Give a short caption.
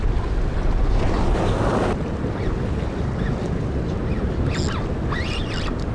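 Ocean waves washing and breaking against jetty rocks, with wind rumbling on the microphone.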